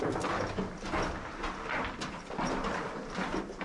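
Footsteps on the loose rock of a mine tunnel floor: short, irregular steps about twice a second.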